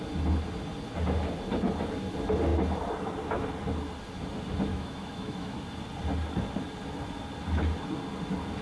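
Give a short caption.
Running noise heard inside a 24-series sleeper passenger car at speed: a steady rumble and hum, with a few sharp knocks and repeated low thumps from the wheels over the track.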